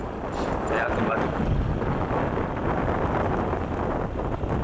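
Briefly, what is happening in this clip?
Steady wind rushing over the microphone with the running of a motor scooter and its tyres on the road while riding.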